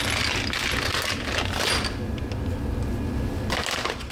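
Clear plastic parts bags crinkling and rustling as they are handled and rummaged through, with a sharp click about two seconds in.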